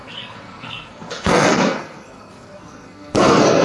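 Two loud firework bangs about two seconds apart, each sharp crack trailing off in a short echo. Two short high beeps sound in the first second.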